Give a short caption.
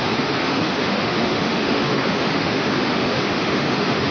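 Steady rushing of running water, even and unchanging throughout.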